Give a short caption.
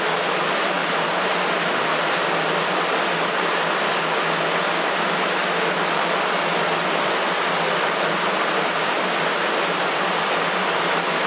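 Water rushing steadily through a sewer, an even, unbroken rushing noise with no change in level.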